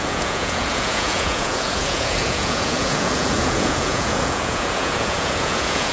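Small surf waves breaking and washing over the shallows: a steady rush of surf.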